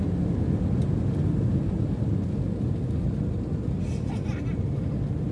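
Cabin noise of a passenger jet on its takeoff roll: the engines at takeoff power and the wheels on the runway make a loud, steady low rumble.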